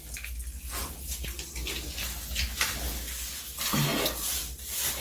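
Water splashing and running in a tiled shower as a wet dog is washed, with uneven splashes throughout.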